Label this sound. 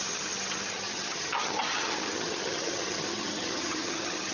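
machine hum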